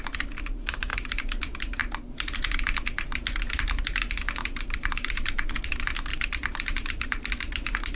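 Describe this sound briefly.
Continuous typing on a custom OwLab Mr Suit mechanical keyboard with Zaku switches, GMK keycaps, a POM plate and no foam inside: a dense stream of muted key clacks, broken by a few brief pauses.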